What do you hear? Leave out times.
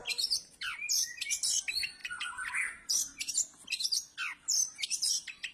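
Long-tailed shrike (cendet) singing in full voice: a fast run of sharp high chirps and trills, broken by short lower-pitched phrases copied from other birds.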